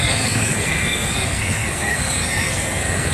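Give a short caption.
Double-stack intermodal container freight train passing: steady rumble of well cars' wheels on the rails.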